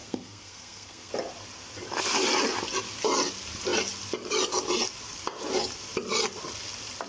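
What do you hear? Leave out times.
Metal ladle stirring and scraping an onion-tomato masala around a metal karahi, the masala sizzling as it fries with its freshly added spices.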